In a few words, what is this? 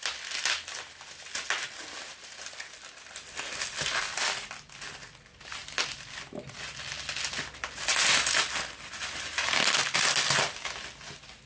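bubble wrap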